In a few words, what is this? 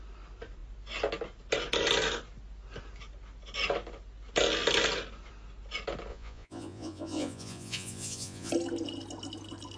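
water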